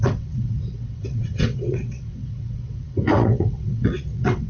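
Knife cutting through the crisp breaded crust of an air-fried chicken tender on a wooden cutting board: a few faint crunches and taps, with a louder tap about three seconds in.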